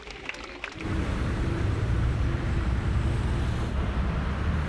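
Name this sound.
traffic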